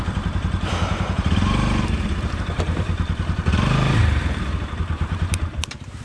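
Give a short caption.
Motorcycle engine running at low speed down a rough dirt trail, with a few short blips of the throttle.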